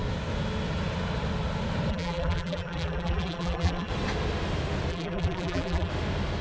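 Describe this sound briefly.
Claas 990 forage harvester running under load while chopping corn and blowing silage, a loud steady machine drone with a steady hum.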